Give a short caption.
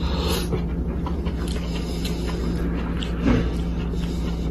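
Soft chewing and mouth sounds of someone eating baked spaghetti squash, with a fork scraping and picking at the squash in its shell, over a steady low room hum.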